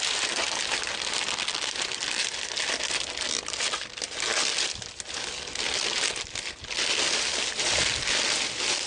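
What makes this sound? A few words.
plastic bag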